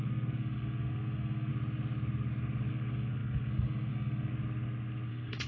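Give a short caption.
A steady low machine hum runs throughout.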